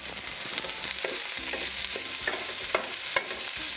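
Kale sizzling in olive oil in a skillet over medium heat, stirred in the pan, with a few sharp clicks of the utensil against the pan.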